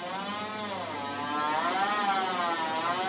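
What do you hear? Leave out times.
Tower crane's drive motor whining as the crane slews.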